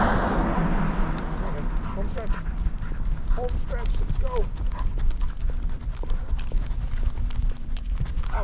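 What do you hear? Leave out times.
A vehicle passing close by on the street.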